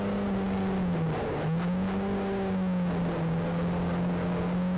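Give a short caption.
Race car engine heard loud from inside the cabin, held at high revs. Its note drops sharply and climbs back again several times.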